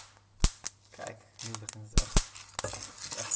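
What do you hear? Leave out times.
Brazilian Yellow Bourbon coffee beans popping in a pan as they roast, at the first crack.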